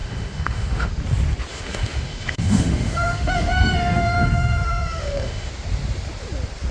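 One long bird call about three seconds in, held level for some two seconds and falling in pitch at the end, over a steady low rumble of wind on the microphone.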